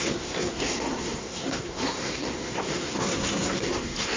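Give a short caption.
Footsteps in sneakers scuffing and tapping on a tile floor, with the rustle of karate uniforms, as a scatter of soft, irregular taps.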